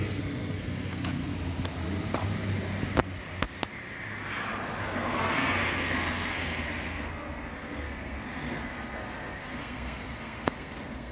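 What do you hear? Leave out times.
Road traffic.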